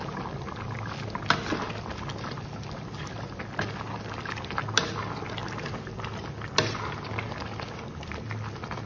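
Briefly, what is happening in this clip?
Soup boiling in a large aluminium pot, a steady bubbling. A metal ladle clinks sharply against the pot several times as the soup is stirred.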